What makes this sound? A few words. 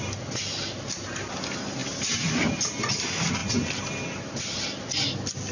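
packing machine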